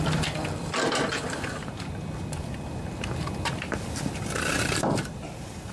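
Snapper walk-behind mower being turned and rolled about on a concrete floor, its wheels and body rattling and knocking, with a sharp knock about a second in. Near the end a wooden block is set down on the concrete with a knock.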